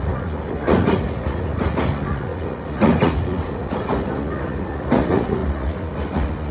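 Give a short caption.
Train running sound heard from inside the passenger car: a steady rumble with irregular clacks of the wheels over rail joints.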